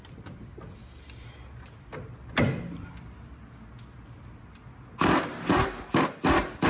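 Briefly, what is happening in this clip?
Long ratchet and socket on the 15 mm top nut of a Ford Explorer rear sway bar link. A couple of metal knocks come first, one loud with a short ring.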